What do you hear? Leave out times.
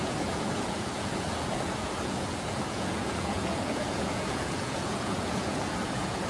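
Creek water rushing steadily over rocks and a small cascade.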